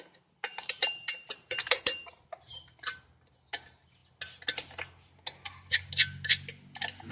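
Packed sawdust being scraped and brushed out of a chainsaw: quick, irregular clicks and scratches of a hand tool working against the saw's body.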